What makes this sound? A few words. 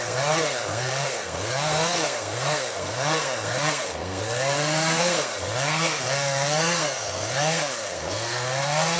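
chainsaw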